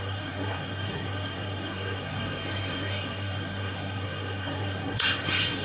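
Steady low hum in a small room, and about five seconds in a short burst of breath from the drinker after a sip of beer.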